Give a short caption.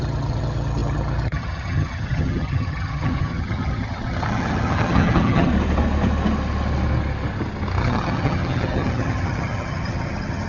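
Kubota GL-301 tractor's diesel engine running while its front loader works snow.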